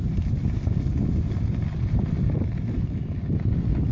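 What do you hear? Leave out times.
Steady low rumble of wind buffeting the microphone on a moving electric unicycle, mixed with the tyre rolling over a gravel path.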